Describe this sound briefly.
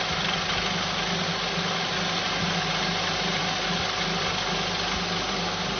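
Electric food processor running steadily, its blade grinding a dry ground-nut mixture in the bowl.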